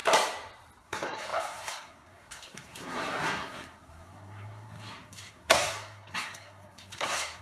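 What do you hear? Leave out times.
A 14-inch drywall taping knife scraping joint compound off a 16-inch metal mud pan and spreading it across a ceiling. A series of scraping swipes: some long and smooth, some short and sharp.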